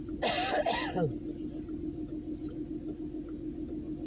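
A person clears their throat with a short cough in two or three quick bursts about half a second in. After that only a steady low hum remains.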